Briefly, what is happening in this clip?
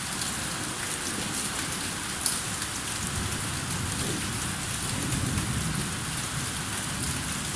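Thunderstorm: steady rain hissing, with several low rolls of thunder.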